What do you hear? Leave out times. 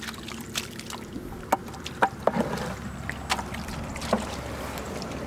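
Bare feet squelching and wading through wet mud, with a few sharp knocks and splashes as a bucket is handled, over a steady low hum.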